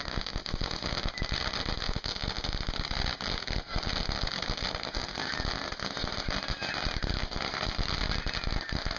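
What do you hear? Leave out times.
A 5,000-count string of firecrackers going off on the ground: a rapid, unbroken run of sharp pops that keeps up without a pause.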